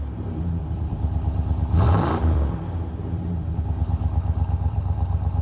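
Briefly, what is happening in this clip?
Ford 460 big-block V8, fuel-injected and rebuilt with raised compression and an RV camshaft, idling through its exhaust at the tailpipe.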